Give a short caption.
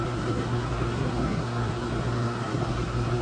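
Room air conditioner running steadily: an even hiss with a low hum and a faint, thin, steady whine.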